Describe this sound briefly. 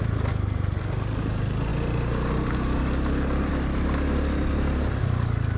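A motor vehicle's engine running while on the move.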